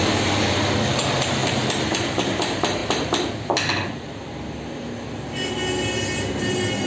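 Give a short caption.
Hammer tapping a small wooden block at the edge of a CNC router bed, about ten quick sharp strikes, over steady workshop machine noise.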